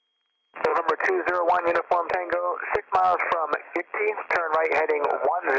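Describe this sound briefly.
Aircraft VHF radio heard through the intercom, cutting in and out as the squelch opens and closes.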